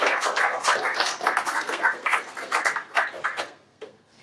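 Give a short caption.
A small audience clapping.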